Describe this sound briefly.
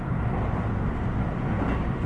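Electric train running at speed, heard from inside the passenger car: a steady rumble of wheels on rail.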